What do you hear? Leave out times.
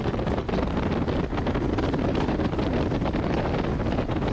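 Steady wind buffeting on the microphone over the running and road noise of a Porsche 718 Boxster GTS driven on track.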